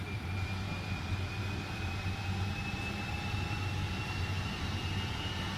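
Jet turbine on a show fire truck running, a steady low drone under a high whine that rises slowly as the engine spools up.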